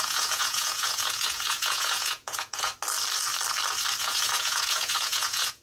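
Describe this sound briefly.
Plastic spoon stirring dry Himalayan salt and baking soda in a small plastic bowl: a fast, gritty scraping of salt crystals against the bowl.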